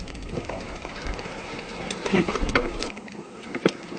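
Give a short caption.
A Specialized Fuse hardtail mountain bike descending a dirt trail: tyres rolling over dirt, with the frame and chain clattering and knocking over bumps, under gusty wind rumble on the action camera's microphone.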